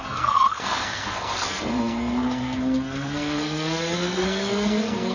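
Small motorcycle engine running and accelerating, its pitch climbing steadily through the last few seconds. About half a second in there is a short loud screech, the loudest moment.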